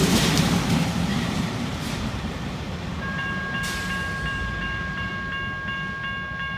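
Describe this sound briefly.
Two Canadian National diesel locomotives running light pass close by, their engines rumbling and wheels clicking over the rail joints.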